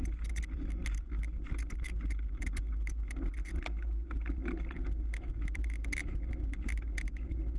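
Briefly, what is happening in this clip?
Mountain bike riding over ice and hard-packed snow, heard through a camera riding along: a steady low rumble with constant small rattles and clicks.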